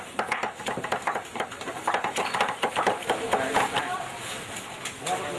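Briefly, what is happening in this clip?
Cleaver chopping vegetables on a round wooden chopping block.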